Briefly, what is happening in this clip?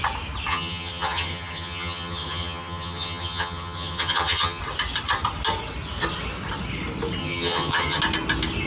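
Hand tools working a tight bolt on a Farmall A tractor's radiator fan shroud: irregular metal clicks and clinks, scattered through the whole stretch.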